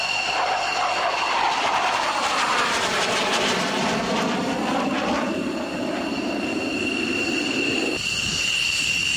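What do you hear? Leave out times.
Military jet fighter making a low fly-by.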